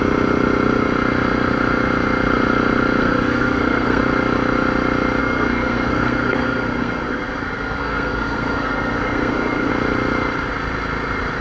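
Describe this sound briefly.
ATV engine running steadily while riding along a trail.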